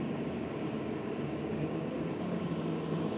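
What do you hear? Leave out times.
The engines of an SLJ900/32 mobile bridge girder erecting machine running steadily, making a continuous mechanical drone whose pitch wavers up and down.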